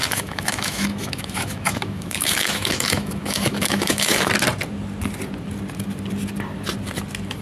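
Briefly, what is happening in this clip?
Panini FIFA 365 Adrenalyn XL trading-card packs being torn open and crinkled by hand.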